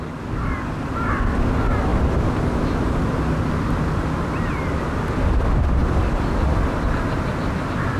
monheim, rheinwiesen, gänse
ansammlung von gänsen an einem frühlingsmorgen am hochwasser tragenden, windigen rheinufer
soundmap nrw:
social ambiences, topographic field recordings